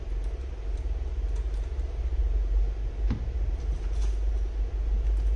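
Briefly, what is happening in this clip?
Steady low background hum.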